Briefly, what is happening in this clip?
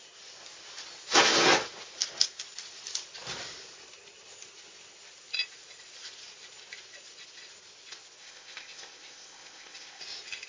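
Small steel bolts, nuts and bearings clicking and scraping against each other as gloved hands thread them together.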